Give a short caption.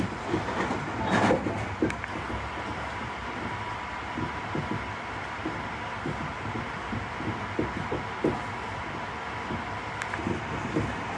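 Tobu 50090-series electric train running, heard from on board: a continuous rumble of wheels on rail with irregular clacks over rail joints and a faint steady whine.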